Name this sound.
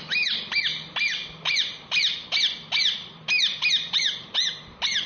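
parrot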